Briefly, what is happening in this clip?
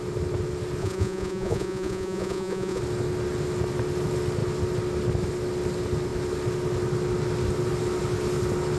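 Yamaha 40 hp two-stroke outboard motor running steadily under way, a constant engine note over a low rumble.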